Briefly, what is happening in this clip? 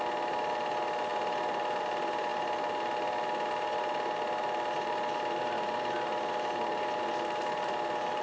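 Super 8 film projector running steadily: the fast, even clatter of its film-advance mechanism over the constant whine of its motor.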